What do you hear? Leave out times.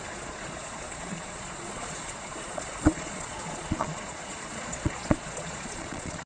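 Steady rush of flowing stream water.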